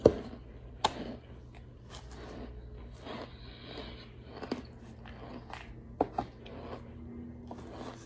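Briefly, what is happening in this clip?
Dry, chalky white chunks crunching as they are bitten, chewed and snapped apart by hand: irregular crisp crunches and cracks.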